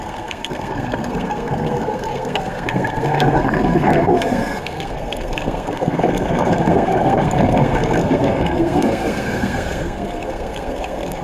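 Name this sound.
scuba bubbles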